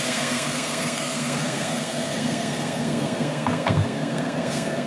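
Water poured into a hot kadai of fried chicken masala, sizzling and hissing steadily as it hits the hot pan and comes to the boil. A couple of light knocks near the four-second mark.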